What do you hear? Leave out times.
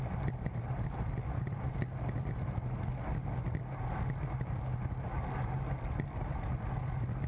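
Steady rush of wind buffeting a bike-mounted camera's microphone on a fast downhill ride, with a constant low drone under it.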